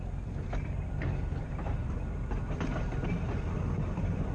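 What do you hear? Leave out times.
Open-topped Blackpool Boat tram car 606 running along the track: a steady low hum from its motors and running gear under a rattling clatter, with irregular sharp clicks of the wheels over rail joints.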